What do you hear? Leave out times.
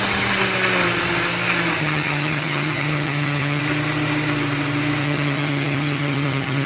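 Nutribullet blender on its Extract setting, pureeing chopped celery.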